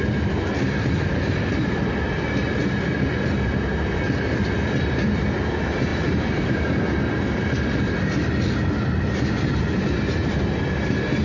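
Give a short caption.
Freight train's open gondola wagons rolling steadily past at speed: a continuous rumble of wheels on the rails, with a thin steady whine held over it.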